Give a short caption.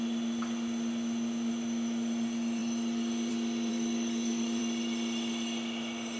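Steady electric hum of an SNK Prodigy GT-27 CNC gang tool lathe running, with one strong low tone, weaker tones above it and a faint high whine. It grows a little louder as the microphone nears the open work area.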